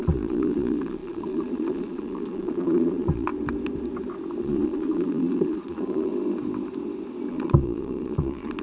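Underwater sound: a steady low drone with a pulsing pattern, broken by scattered sharp knocks and clicks, the loudest just after seven and a half seconds in.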